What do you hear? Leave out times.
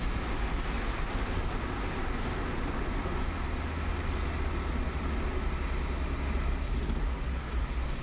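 Steady road and engine noise inside a moving car at highway speed: a low rumble with tyre hiss.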